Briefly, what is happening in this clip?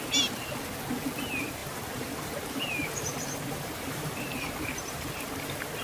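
Shallow rocky stream running steadily, a constant babble of water over stones. Small birds chirp in short calls throughout.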